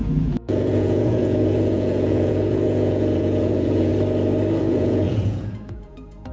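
A car engine running at steady revs, loud and even, fading away about five seconds in.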